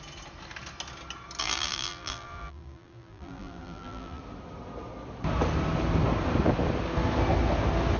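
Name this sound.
ticket machine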